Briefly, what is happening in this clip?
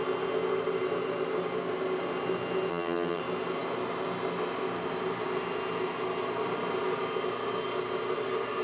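Steady hum and whir of running machine-shop machinery, holding several constant tones without change.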